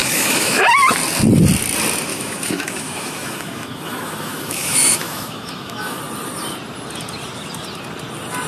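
A short wavering squeal and then a lower falling tone about a second and a half to a second in. After them, faint open-air quiet with a few scattered small chirps of birds or insects.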